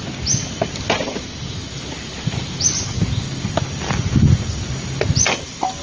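Dry sticks and twigs being handled and snapped: a few sharp snaps and knocks, the loudest near the end, with some rustling. A short high chirp repeats about every two and a half seconds behind it.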